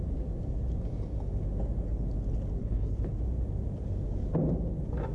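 Steady low rumble of background room noise, with a few faint ticks and a brief low sound near the end.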